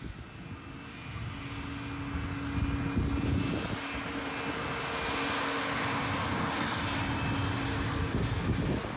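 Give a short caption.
Airbus A220-300's Pratt & Whitney PW1500G geared turbofans at taxi power as the jet rolls past.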